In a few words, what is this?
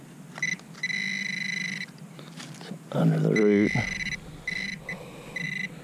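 metal detector pinpointer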